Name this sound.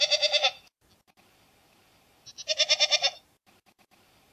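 goat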